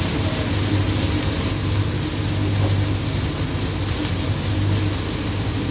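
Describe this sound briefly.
Shrimp, meat strips, carrot and fish cake slices sizzling in oil in a nonstick wok while a silicone spatula stirs and turns them.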